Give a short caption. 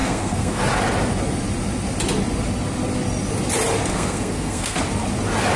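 Dough-sheeting machine and conveyor of a mechanized sangak bread line running with a steady hum and low drone.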